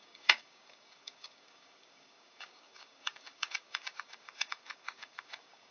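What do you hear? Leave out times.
Scattered light clicks and taps of small 3D-printed plastic parts of a model engine starter being handled.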